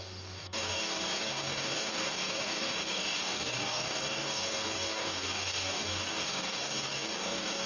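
Pneumatic caulking hammer driving a chisel along the riveted edge of a steel boiler tube plate, caulking the seam to seal it. It starts abruptly about half a second in and then runs steadily without a break.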